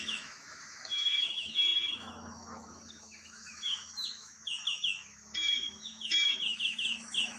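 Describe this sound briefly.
Square-tailed bulbul calling.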